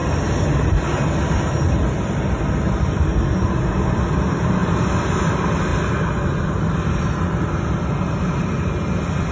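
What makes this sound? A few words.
jet airliner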